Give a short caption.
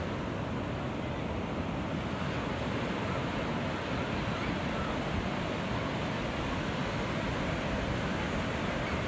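Ocean surf breaking and washing up the beach.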